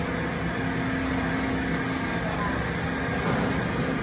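Horizontal metal-cutting band saw running, its blade sawing through a metal tube under coolant: a steady, even machine hum.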